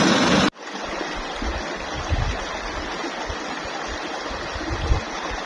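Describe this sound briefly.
Hot-spring stream water rushing over rocks in a small cascade, a loud, steady rush.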